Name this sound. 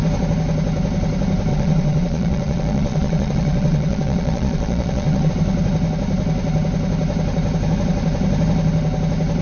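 motorcycle engine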